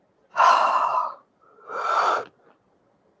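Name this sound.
gasp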